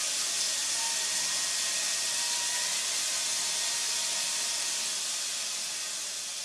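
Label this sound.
hiss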